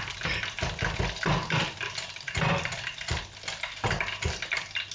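Hot oil in a deep fryer crackling and popping irregularly around breaded prawns, with a sharp click at the start.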